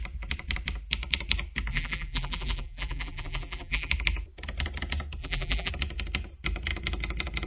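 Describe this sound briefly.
Rapid, continuous clacking of mechanical key switches being typed on a small custom macro keypad in a 3D-printed case. The case is heard in turn stock, with PE foam pads between the switches and PCB, and with PE foam plus a car sound-deadening mat in the base: mods meant to turn a hollow clack into a deeper tone.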